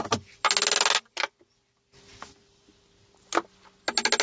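Small hammer tapping wooden pegs into the joints of a pine box: two quick runs of sharp taps, about twenty a second, about a second in and again near the end, with a few single knocks between.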